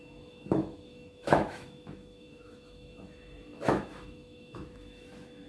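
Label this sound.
kitchen handling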